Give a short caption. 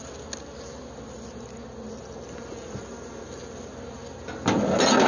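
Honey bees buzzing steadily around an open hive, with occasional sharp clicks.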